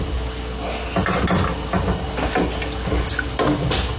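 A ladle stirring in a cooking pot on the stove, knocking and scraping against the pot: several sharp, irregularly spaced clinks over a low steady hum.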